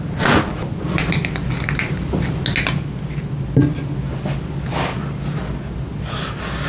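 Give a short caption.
Workshop handling sounds of hand tools and materials on a workbench.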